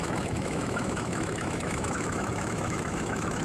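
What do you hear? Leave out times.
1974 Century Ski Fury's 454 cubic-inch V8 running at low speed.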